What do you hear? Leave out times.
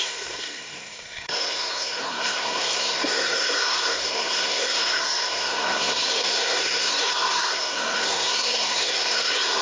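Handheld electric sander with a hook-and-loop pad running over pine boards, a dense steady hiss that changes slightly between cuts.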